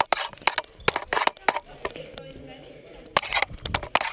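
Épée blades clashing and knocking against the metal bell guard, picked up by a camera mounted on the guard: rapid clattering clicks and scrapes in two flurries, one about half a second in and a longer one around three and a half seconds in.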